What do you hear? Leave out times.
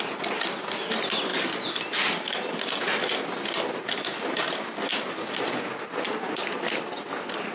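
Irregular small plastic clicks and rattles from a phone being fitted into a tripod's clip-on phone holder and the tripod head being adjusted by hand.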